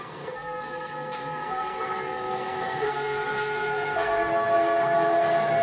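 Live band's electric guitars holding long sustained notes, moving to new pitches about every second and swelling steadily louder.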